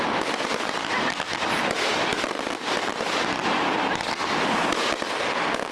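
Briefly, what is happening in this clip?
Fireworks going off in a dense, unbroken barrage of bangs that never pauses.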